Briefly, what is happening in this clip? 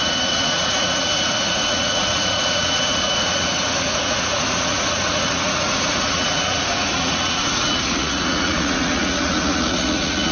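High-speed vortex plastic pulverizer running steadily while grinding plastic scrap, an even machine roar with a steady high whine through it.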